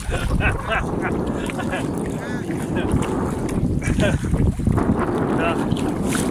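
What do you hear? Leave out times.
Wind buffeting the phone's microphone over the sloshing and splashing of legs wading through waist-deep sea water.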